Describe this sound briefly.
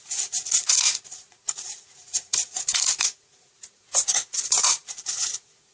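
Dry roasted dal, dried red chillies and ginger peel being scraped by hand off a steel plate and dropped into a steel mixer-grinder jar: irregular short bursts of scraping and rustling.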